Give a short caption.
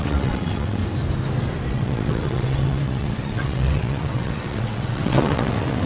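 Traffic noise on a city street: a steady low engine hum from passing or idling vehicles.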